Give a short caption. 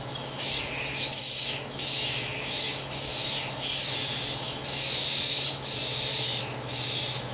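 European starling fledglings giving repeated harsh, raspy begging calls as an adult feeds them beak to beak.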